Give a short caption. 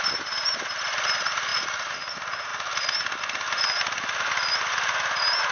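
Snapper LT11 riding lawn tractor's small engine running steadily as it pushes a front plow blade through snow on pavement.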